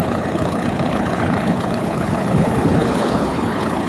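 Aircraft tow tractor running as it pulls a plane across the apron: a steady, low engine rumble with no strong pitch.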